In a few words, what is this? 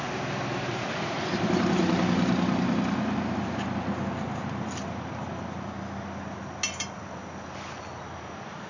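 vehicle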